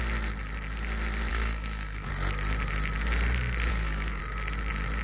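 Motorcycle engine running steadily, captured as low-quality sound by a budget action camera with no proper microphone.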